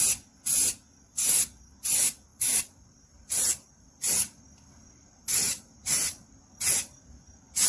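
Aerosol spray-paint can hissing in about eleven short bursts of roughly a third of a second each, with brief gaps between: quick, light passes of paint.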